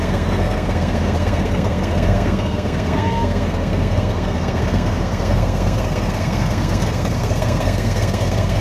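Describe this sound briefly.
Swapped-in LS V8 engine of a 1968 Chevrolet Impala running at a low, steady idle as the car creeps along at walking pace.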